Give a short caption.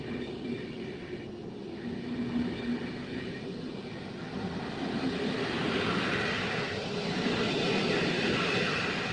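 PKP Intercity passenger coaches rolling past as a train pulls out of a station.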